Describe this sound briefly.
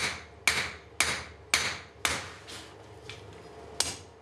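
Blacksmith's hand hammer forging a square steel bar on an anvil.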